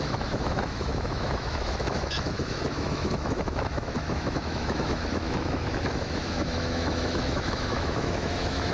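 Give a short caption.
Touring motorcycle riding at highway speed: steady wind rush over the microphone with the engine running underneath.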